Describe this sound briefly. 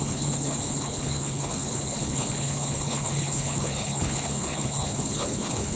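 Cicadas droning in a steady high-pitched chorus.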